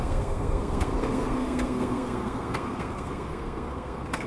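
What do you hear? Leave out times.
Royal Enfield Classic 350 single-cylinder engine heard from the rider's seat, running loud with a fast, even exhaust beat as the bike pulls away.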